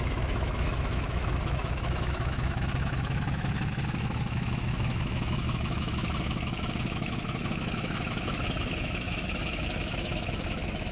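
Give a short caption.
GBRf Class 50 diesel locomotive's English Electric 16-cylinder engine working hard as it hauls a train away.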